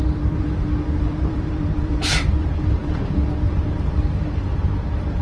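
Yurikamome rubber-tyred automated guideway train in motion, heard from inside the car: a steady low rumble with a steady hum, and a brief hiss about two seconds in.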